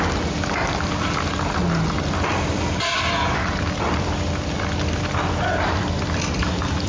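Shrimp deep-frying in a wok of hot oil, the oil sizzling and bubbling steadily. A sudden, louder sound about two and a half seconds in fades quickly.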